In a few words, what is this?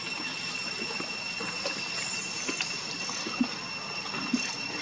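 insects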